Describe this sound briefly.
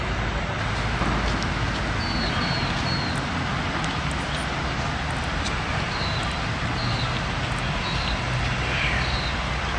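Steady outdoor background noise with a low rumble, and small birds chirping in short quick groups.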